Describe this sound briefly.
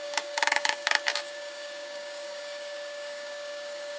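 Wooden pine blocks clattering and knocking as they are handled and set down on a workbench.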